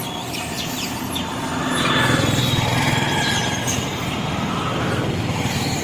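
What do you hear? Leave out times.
Outdoor ambience: birds chirping off and on over a steady background noise.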